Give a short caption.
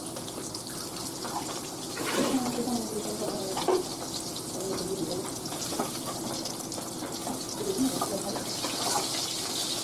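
Fish pieces shallow-frying in hot oil in a wok: a steady sizzle with a few sharp pops.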